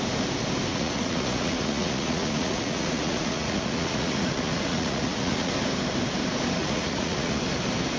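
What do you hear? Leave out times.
Single-engine propeller light aircraft running steadily, engine and propeller noise mixed with rushing airflow as heard inside the cabin.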